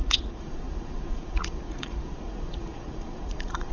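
Close-miked wet kissing and lip-smack sounds made right into a microphone. There is one sharp smack about a third of a second in, a few scattered softer ones, and a quick cluster of smacks near the end.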